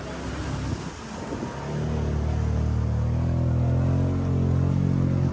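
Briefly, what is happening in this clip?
Engine of a 2018 Kawasaki Teryx side-by-side working hard through deep mud, with mud and water splashing against the body.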